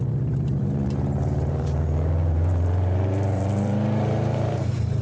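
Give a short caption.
Straight-piped Subaru Impreza WRX's turbocharged flat-four rumbling, heard from inside the cabin while driving.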